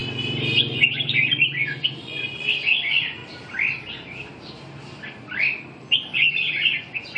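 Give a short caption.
Red-whiskered bulbuls singing in their cages, several birds giving short, rapid phrases of chirping notes in repeated bursts.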